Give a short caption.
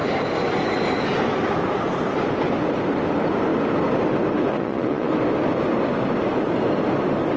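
A long passenger train crossing a steel lattice girder railway bridge: a steady rumble with the clickety-clack of wheels over rail joints.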